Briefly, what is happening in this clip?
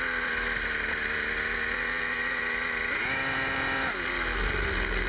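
O.S. FS-26 four-stroke glow engine of a 1/8-scale RC buggy, heard up close from the car itself, running hard with the revs rising and falling several times as the throttle is worked.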